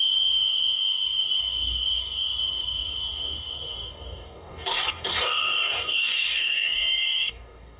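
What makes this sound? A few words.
whistle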